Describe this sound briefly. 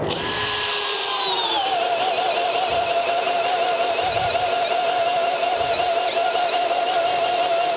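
Cordless hammer drill running in hammer-drill mode, a steady high motor whine.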